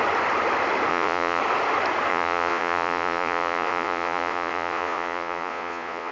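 Steady rushing sound of flowing water, fading out near the end.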